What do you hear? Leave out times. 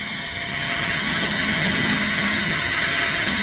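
Bambu Lab P1S 3D printer purging the old white filament out of its nozzle after an AMS filament change.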